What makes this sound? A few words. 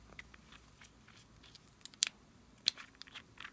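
toy ball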